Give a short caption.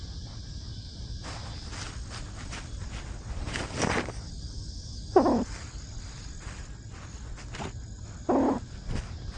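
Crickets chirping steadily.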